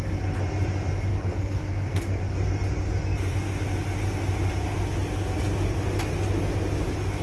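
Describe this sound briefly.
Class 180 Adelante diesel multiple unit, each coach powered by a Cummins diesel engine with hydraulic transmission, running with a steady low drone and a few faint clicks.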